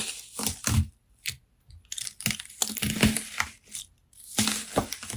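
A knife chopping through wax-coated melamine sponge soaked with slime, the hard coating breaking with crisp, crackling crunches in repeated bursts with brief pauses, the longest run in the middle. Picked up by a phone's built-in microphone.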